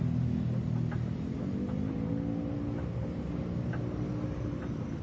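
A vehicle's motor running with a steady low hum whose pitch drifts slightly, slowly fading. Faint ticks come about once a second.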